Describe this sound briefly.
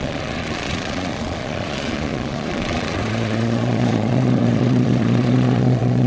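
The twin Allison V-12 engines of a Lockheed P-38L Lightning running at taxi power, a deep steady drone.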